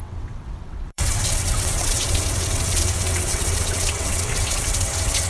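A low steady hum, cut off about a second in by loud running water that goes on steadily to the end.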